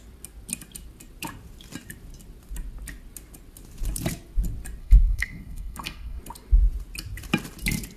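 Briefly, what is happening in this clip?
European goldfinch bathing in a shallow metal dish of water: short bursts of splashing and wing-fluttering in the water.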